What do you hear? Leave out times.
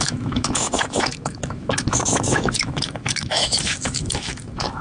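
Close-up eating sounds from a person eating mutton nalli (lamb shanks) with rice by hand: wet squishing as fingers mix rice into the gravy, chewing, and biting meat off the bone, made of many short sharp clicks and smacks.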